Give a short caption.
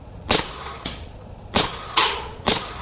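Adrenalin Angel LCD electropneumatic paintball marker firing: three single shots.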